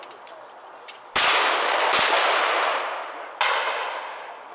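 Shotgun shots at clay targets: two loud shots in quick succession a little over a second in, a slightly lighter shot about a second and a half later, and another loud shot just at the end. Each cracks sharply and dies away in a long echoing tail.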